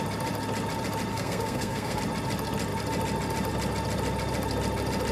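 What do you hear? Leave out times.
Baby Lock Destiny computerized sewing machine stitching steadily, a fast even run of needle strokes over a constant high motor whine.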